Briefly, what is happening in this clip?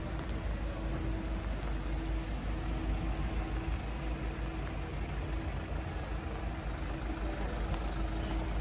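Road traffic on a wet city street: a steady low engine rumble with a faint hum, over a continuous hiss of rain and wet roads.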